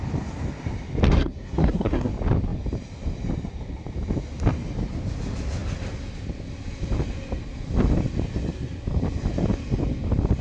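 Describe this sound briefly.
Container wagons of a freight train rolling past close by.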